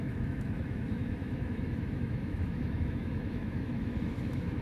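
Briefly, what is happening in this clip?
Steady low rumble with a few faint ticks.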